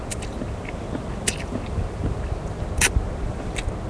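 Person eating ramen noodles: a few short sharp clicks of eating, the loudest about three seconds in, over steady low background noise.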